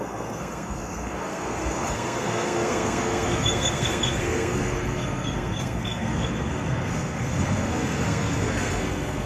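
Steady road traffic noise that swells a little in the middle, with a faint steady engine tone for a couple of seconds.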